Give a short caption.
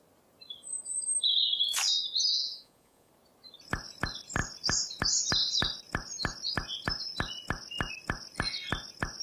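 Small birds chirping and tweeting throughout.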